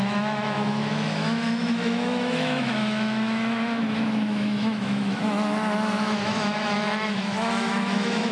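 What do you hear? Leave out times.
A Renault Clio competition car's four-cylinder engine, driven hard. It revs up and down as the car brakes and accelerates through the corners.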